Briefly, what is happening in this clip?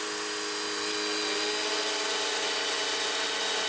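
Mazda Roadster NB6C's 1.6-litre four-cylinder engine started with the radiator cap off during coolant air-bleeding.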